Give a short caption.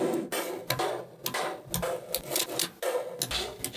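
Small magnetic balls clicking and snapping together as rows of them are pressed into place and adjusted: a dense, irregular run of sharp clicks, some louder snaps among softer ticks.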